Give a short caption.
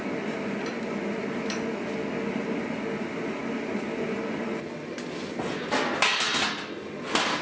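Gas forge burners running with a steady low roar, with a few light metal clicks.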